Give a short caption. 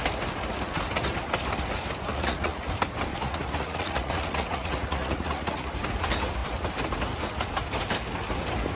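Steady rolling rumble and clickety-clack of a train riding behind East Broad Top steam locomotive No. 16, a narrow-gauge Mikado.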